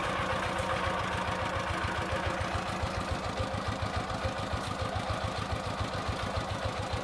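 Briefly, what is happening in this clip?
Single-cylinder diesel engine of a loaded công nông farm truck running with a steady, rapid chugging beat.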